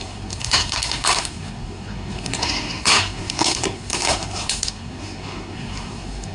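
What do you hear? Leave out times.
Teeth biting and cracking into a spiny sea urchin's shell.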